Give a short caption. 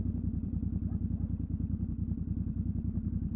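Triumph Scrambler 1200 XC's 1200 cc parallel-twin engine running under way at low speed.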